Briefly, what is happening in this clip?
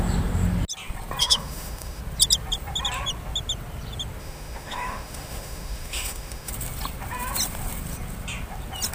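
Common myna chick giving short, high begging calls in repeated bursts.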